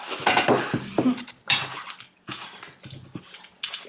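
Cutlery and dishes clattering in irregular knocks and clinks during frenzied eating, with a few short vocal sounds about a second in.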